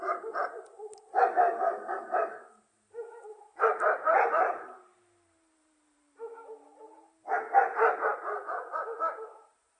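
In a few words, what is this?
dog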